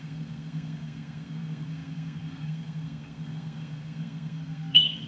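A steady low hum, with one sharp click that rings briefly about four and a half seconds in.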